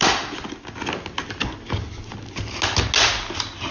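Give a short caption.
Hard plastic clamshell blister pack and its cardboard backing being pried and torn apart by hand.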